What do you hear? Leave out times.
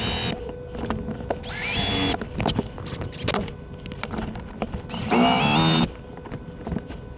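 Cordless drill running in four short bursts as it bores into thick vegetable-tanned leather.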